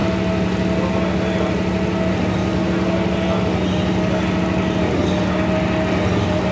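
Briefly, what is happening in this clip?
Chieftain tank's Leyland L60 two-stroke engine running steadily as the tank drives slowly on a dirt track, with a steady high whine over the engine note. It grows a little louder as the tank nears.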